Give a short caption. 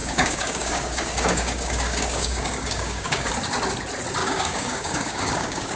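Hail pelting a car's sheet-metal hood and roof and the surrounding grass and gravel: a steady hiss packed with many small, sharp ticks.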